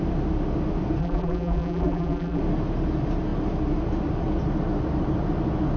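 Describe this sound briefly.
Boeing 777-300ER cabin noise in the climb: a steady drone of the GE90 engines and airflow, with a constant low hum.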